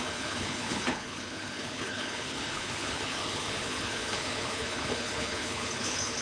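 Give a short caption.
Robot vacuum cleaner running.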